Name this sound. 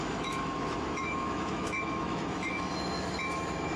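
freight train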